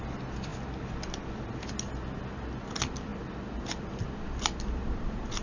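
Scissors snipping thin strips of paper into small pieces: a series of crisp snips at irregular intervals.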